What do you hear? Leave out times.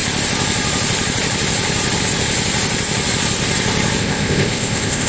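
Large vertical band sawmill running and ripping through a big teak log: a steady, loud machine drone with the blade's hiss in the wood and a thin high whine over it.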